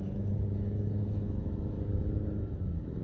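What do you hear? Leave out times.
A motor vehicle engine running steadily.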